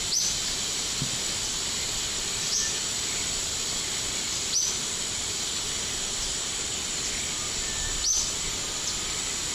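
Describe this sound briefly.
Outdoor insect drone, steady and high-pitched.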